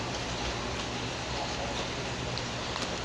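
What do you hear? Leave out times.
Steady, even hiss of aquarium water and air bubbling from filters and airstones, with a low steady hum underneath.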